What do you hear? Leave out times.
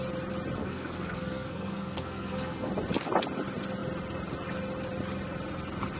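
Steady low hum of an idling outboard motor, with scattered short knocks and slaps as salmon are picked out of the gillnet into the aluminum skiff.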